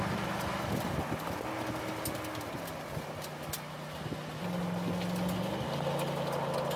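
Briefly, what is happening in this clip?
Ford F-150 SVT Raptor's 6.2-litre V8 running hard as the truck drives over loose desert dirt, its pitch rising and falling with the revs, over a haze of tyre and dirt noise with scattered sharp ticks.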